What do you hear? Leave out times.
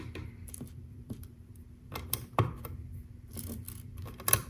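Small plastic LEGO round tiles clicking and rattling as they are sorted from a loose pile and pressed onto a studded baseplate: irregular short clicks.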